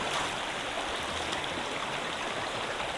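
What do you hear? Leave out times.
Shallow, rocky stream rushing steadily over stones.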